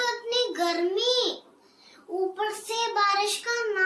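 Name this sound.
child singing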